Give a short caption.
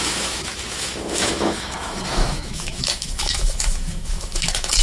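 A baseball card pack's wrapper is torn open and crinkled by gloved hands.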